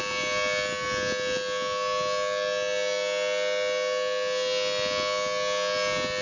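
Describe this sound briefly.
Federal Signal Thunderbolt 1000T civil defense siren sounding a steady two-tone wail as its rotating horn sweeps past.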